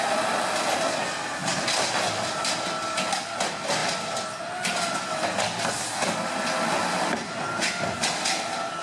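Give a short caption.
Amrep automated side-loader garbage truck on a Peterbilt chassis, its CNG engine running as it moves along the curb.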